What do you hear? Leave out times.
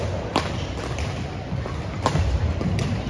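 Badminton rackets striking shuttlecocks: sharp cracks at irregular intervals from rallies on several courts. Under them run low thuds of players' feet on the court floor.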